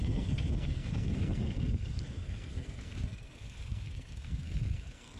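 Mountain bike rolling fast down a dirt and gravel trail: tyre rumble with wind buffeting on the camera microphone, growing quieter from about one and a half seconds in as the bike slows.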